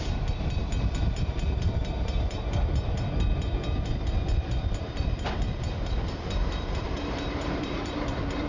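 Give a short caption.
CN diesel locomotives running light through a road grade crossing.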